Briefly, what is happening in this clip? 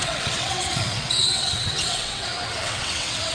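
Basketball being dribbled on a hardwood gym floor during a game, with indistinct shouts and chatter from players and spectators echoing in a large hall.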